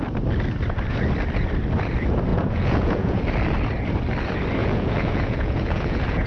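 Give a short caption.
Wind buffeting a helmet-mounted camera's microphone during a fast mountain-bike descent, mixed with the rumble of tyres on a dirt and gravel trail.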